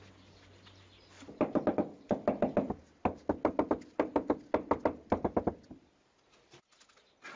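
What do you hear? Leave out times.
A trowel scraping mortar along the edge of a stone panel.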